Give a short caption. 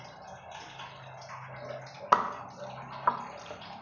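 Wooden pestle pounding and crushing green chilies on a plate.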